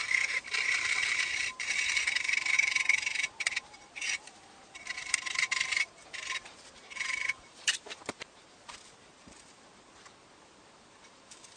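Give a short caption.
A run of sharp metal clicks and clinks from steel parts of an iron pottery wheel being handled.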